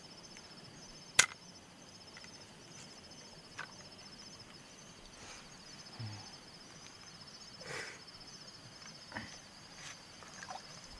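Steady high trilling of night insects, with one sharp snap about one and a half seconds in and a few soft knocks and splashes after it.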